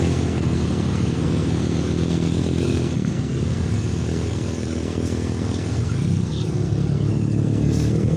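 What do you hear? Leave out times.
ATV (quad bike) engines running, their pitch rising and falling as the riders throttle up and ease off.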